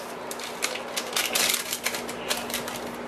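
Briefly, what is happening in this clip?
Small paper sachet of baking powder crinkling and rustling as it is opened and shaken out over a steel mixing bowl.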